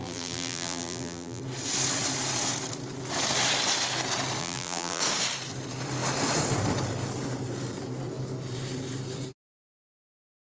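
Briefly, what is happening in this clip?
Skis scraping and swishing on hard-packed snow as a skier turns through slalom gates.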